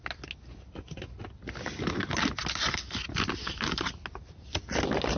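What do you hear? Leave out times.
Rustling and crinkling of a fabric cover and a plastic bag being handled and unpacked, in loud irregular bursts.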